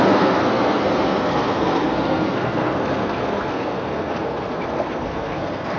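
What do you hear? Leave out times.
Recorded ocean surf.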